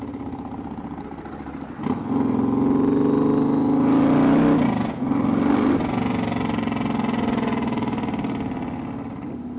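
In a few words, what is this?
motorcycle engine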